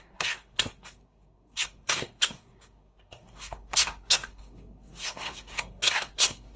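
A deck of tarot cards shuffled by hand: a quick, irregular run of short papery swishes as the cards slide past each other, in small clusters with brief gaps.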